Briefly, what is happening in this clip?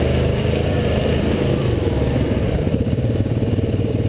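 Yamaha Grizzly ATV engine running under throttle while riding a rough trail.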